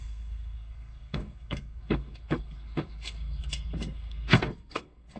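A knife blade prying and tapping at a glass beer bottle's metal cap: about a dozen sharp, irregular metallic clicks, the loudest a little before 4.5 seconds in.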